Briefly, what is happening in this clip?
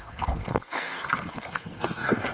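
Sea water splashing close to the microphone in uneven bursts, stirred up by a swimming golden retriever and a person's hand in the water.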